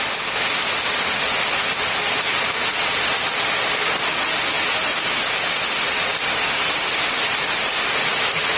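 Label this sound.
rain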